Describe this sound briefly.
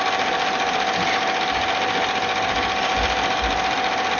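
Super 8 film projector running steadily: a constant mechanical whirr with a held hum from its motor and film mechanism.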